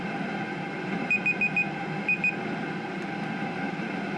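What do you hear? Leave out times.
Steady running hum of a 2 kW Chinese diesel air heater, its burn chamber modified to exhaust through an EGR cooler.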